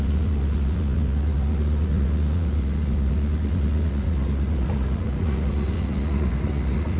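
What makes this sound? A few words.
train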